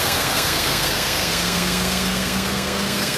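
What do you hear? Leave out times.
Motor vehicle engine running close by under a steady rush of road noise.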